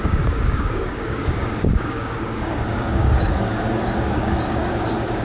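Holmes Blizzard power fan running with a steady whir. There is a thump about one and a half seconds in. In the second half, five short high beeps come about half a second apart, as the fan's controls take presses from its remote.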